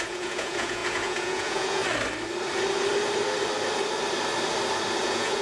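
Vitamix blender motor running at high speed, churning a thick load of frozen strawberries and blueberries with milk into ice cream. Its pitch dips briefly about two seconds in and climbs back, then falls near the end as the motor slows.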